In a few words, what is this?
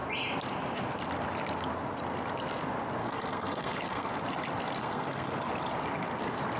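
pouring water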